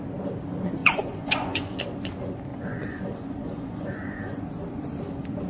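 A few quick kissing smacks on a baby, bunched about one to two seconds in, then a quiet stretch with two faint soft sounds.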